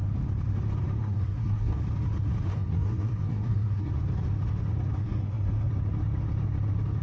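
Motorcycle engine idling steadily, with a low even drone.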